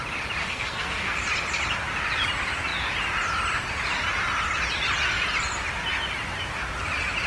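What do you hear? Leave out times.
A large flock of corvids cawing continuously, many birds calling over one another as they fly in to roost at dusk.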